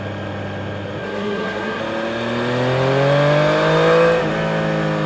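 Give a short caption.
Yamaha Tracer 900's 847 cc inline three-cylinder engine heard on board while riding.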